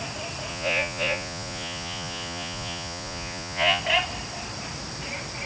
Taomi Ln., Puli Township - Early morning
Early morning, Frog calls, Dogs barking
Zoom H2n MS+XY